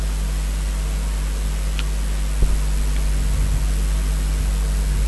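Steady low hum and hiss of background noise, with one dull thump a little under two and a half seconds in.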